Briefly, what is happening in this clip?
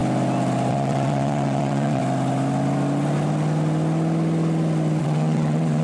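Mud-bog truck's engine held at high revs while its big mud tires spin and fling mud in deep mud.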